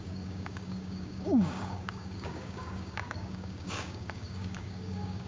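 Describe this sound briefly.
A tambaqui strikes a surface bait on the pond with a splash. Close by there are a few sharp ticks and swishes.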